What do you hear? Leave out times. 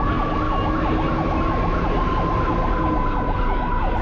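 Fire engine siren wailing, heard from inside the truck's cab.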